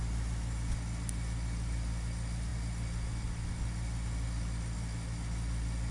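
Steady low hum with a faint hiss underneath: the background noise of the voice-over microphone between sentences. There is a brief small click about half a second in.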